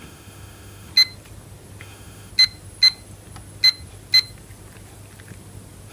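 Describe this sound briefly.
Sharp taps on the glass globe of a plasma ball as a cat paws at it, each giving a short ringing ping.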